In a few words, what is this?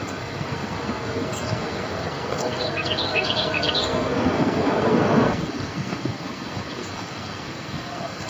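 outdoor ambience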